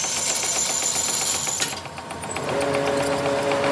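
A machine running with a steady hum and fast, even ticking, after an abrupt change in the sound about two seconds in.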